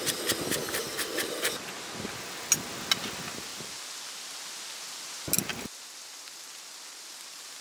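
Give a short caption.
An egg frying in a hot nonstick pan on a portable gas stove.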